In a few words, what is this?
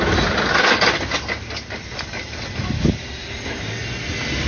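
diesel engine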